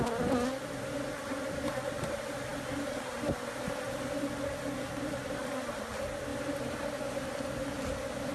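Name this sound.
honey bees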